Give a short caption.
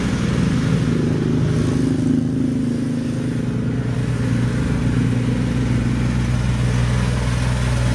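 1988 Case 1835C skid steer's three-cylinder diesel engine running steadily as the machine drives and maneuvers.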